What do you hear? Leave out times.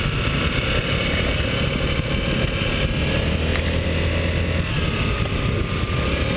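Small scooter engine running at riding speed, its pitch rising and falling with the throttle, over a steady rush of wind noise on the camera.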